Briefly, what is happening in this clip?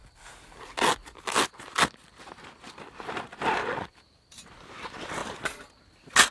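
Thin metal plates of a Fire-Maple folding wood-burning camp stove clinking and scraping as they are handled and fitted together, with a wire grill grate rattling against them. Irregular sharp clinks and scrapes.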